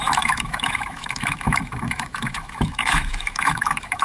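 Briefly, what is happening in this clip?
Choppy lake water rushing and slapping against the plastic bow of a Jackson Coosa kayak as it moves through the waves.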